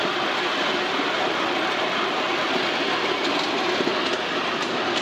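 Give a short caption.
Miniature live-steam locomotive standing, with a loud, steady hiss of steam.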